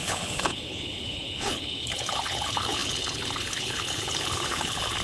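A steady stream of liquid splashing and trickling: a person urinating.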